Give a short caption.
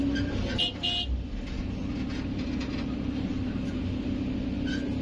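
Kobelco SK200 excavator's diesel engine and hydraulic pump running steadily under load, heard from inside the cab as the loaded bucket swings over the dump truck.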